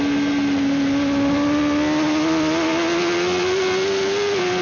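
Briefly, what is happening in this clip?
Suzuki GSX-R1000 K5 superbike's inline-four engine running hard at high revs, heard onboard at racing speed. Its note rises and falls slowly and dips sharply in pitch a couple of times, over a steady rush of wind.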